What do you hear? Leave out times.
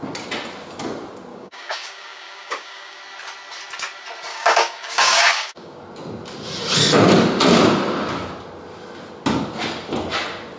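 Cordless drill-driver driving screws in several short runs, with knocks, clicks and short sharp taps between them.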